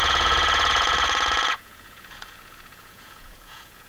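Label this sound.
airsoft gun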